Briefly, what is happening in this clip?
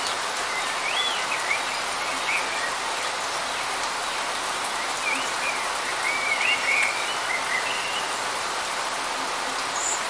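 Steady rain hiss, with short bird chirps scattered through it.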